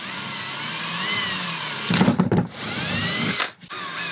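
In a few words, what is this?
power drill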